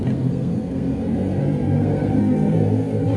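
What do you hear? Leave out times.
An engine running steadily with a low hum.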